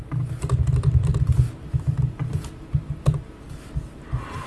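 Typing on a computer keyboard: a quick, irregular run of keystrokes that thins out after about two seconds.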